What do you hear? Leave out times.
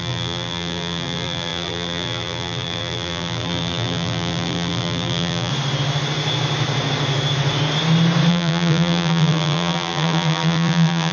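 DroidWorx SkyJib X4 octocopter's eight electric motors and propellers running with a steady hum and a thin high whine.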